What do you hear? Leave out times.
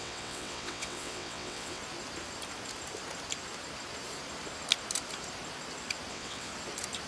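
Short, sharp clicks and crunches at irregular intervals.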